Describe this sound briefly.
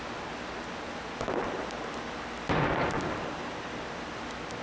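Aerial firework shells bursting.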